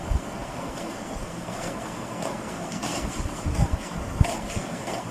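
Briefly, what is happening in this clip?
Scissors snipping through stiff brown pattern paper in a run of short cuts, with the paper rustling as it is handled.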